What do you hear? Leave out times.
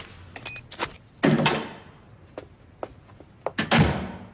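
Footsteps on a hard floor and a door handled in a hallway: a few sharp steps.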